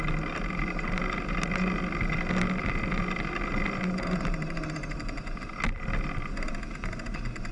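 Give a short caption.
Trek X-Caliber mountain bike being ridden on pavement, picked up by a camera mounted on its frame: a steady rumble of tyres and drivetrain with frequent sharp clicks and knocks from the frame and chain.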